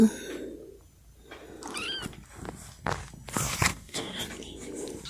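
A young kitten gives a faint, high-pitched mew about one and a half seconds in, rising and then falling in pitch, with soft rustling and small clicks around it.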